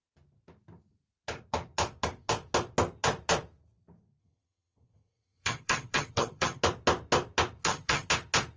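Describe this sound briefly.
Ball-peen hammer peening copper rivets in the wooden planking of a boat hull.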